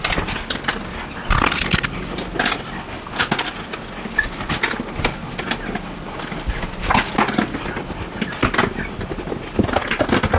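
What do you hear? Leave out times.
Scattered clicks, knocks and light rattles from handling a dishwasher's door and racks.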